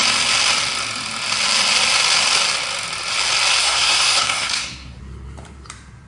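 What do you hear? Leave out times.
Revue Cockpit S6L Super 8 cine camera (built by Chinon) running its small electric motor in about six separate runs of a steady whir.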